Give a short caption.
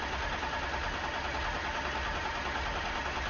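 Audi A7's 3.0 TDI V6 diesel engine idling steadily after its timing chain repair, with no timing chain rattle or ticking.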